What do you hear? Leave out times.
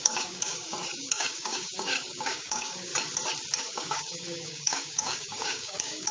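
Chopped onion sizzling in hot oil in a kadhai while being fried toward golden brown. A steel spoon stirs it, scraping the pan again and again over the hiss.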